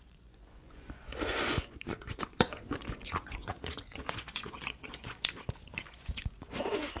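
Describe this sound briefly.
Close-miked chewing and biting of steamed crab, with irregular sharp crunches and cracks.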